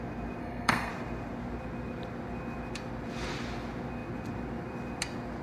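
Sharp clicks from the switch and controls of a medical light source unit as it is operated, over a steady faint hum: one loud click about half a second in, a faint one past the middle and another near the end, with a brief soft rustle between them.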